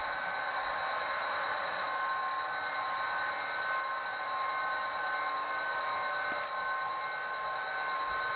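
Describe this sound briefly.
HO scale model train of tank cars running steadily along the layout, its running and rolling noise carrying a constant high hum.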